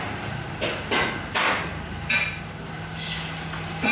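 About five sharp knocks of metal being struck at irregular intervals, a couple of them ringing briefly, over a steady low hum.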